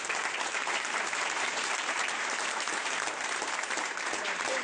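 Audience applauding, dense steady clapping from many hands.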